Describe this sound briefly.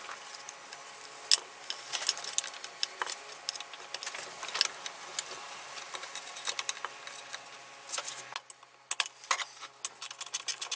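Clicks, taps and rattles of hands handling the plastic housing, wires and small metal parts of a portable band saw. There are several sharper knocks and runs of rapid clicking.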